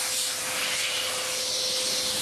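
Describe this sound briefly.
Bruhl motorcycle dryer running: a steady whine from its blower motor under a rush of air from the hose nozzle. The rush swells and changes as the nozzle is swept over the wet motorcycle, blowing the water off.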